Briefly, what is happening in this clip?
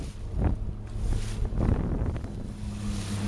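Wind buffeting the microphone over the rush of water against a moving inflatable boat.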